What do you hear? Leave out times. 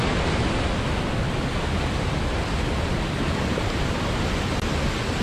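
Steady rush of a mountain river's white-water rapids and a waterfall pouring through a rocky gorge.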